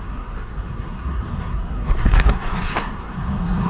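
Bees buzzing, louder for about a second a couple of seconds in, with a few faint rustles.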